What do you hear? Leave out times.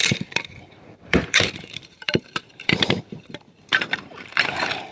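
Pieces of wood knocking and cracking as they are handled and set on a wooden stump block.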